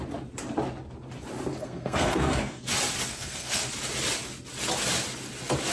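Thin plastic grocery bags rustling and crinkling as items are dug out of them, with a single knock about two seconds in.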